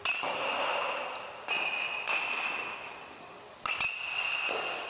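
Baseball bat hitting baseballs: several sharp hits about a second or two apart, each followed by a ringing note that fades.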